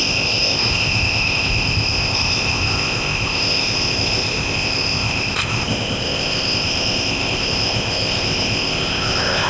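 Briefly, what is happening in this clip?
Night insect chorus of crickets: a steady, faint, high-pitched trilling that runs on without a break, with a few sharp little clicks scattered through it.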